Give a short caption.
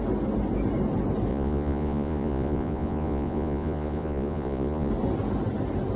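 New York City subway train running, heard from inside the car: a loud, steady rumble and rail noise with a faint constant hum underneath.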